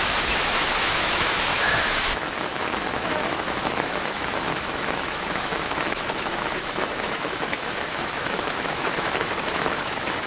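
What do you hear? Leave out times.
Heavy rain falling steadily, a dense patter on water and leaves.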